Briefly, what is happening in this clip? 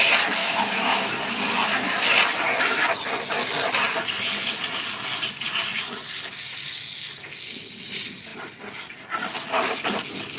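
Water spraying from a hose onto the plastic deck of a Ryobi electric lawnmower and splashing on wet concrete: a steady hiss and splatter that shifts as the spray moves.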